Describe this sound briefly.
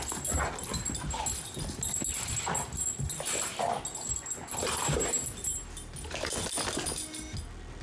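Two large dogs, one a Cane Corso, play-wrestling, with whines and short barks in bursts over the scuffling.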